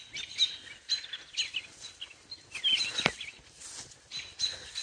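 Small songbirds chirping and singing, with short calls and trills coming every fraction of a second. There is one soft knock about three seconds in.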